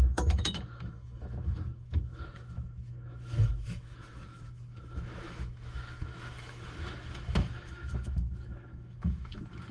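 Scattered metal clinks and knocks of a wrench working the dishwasher's hot water supply line fitting under the sink, with a steady low hum underneath.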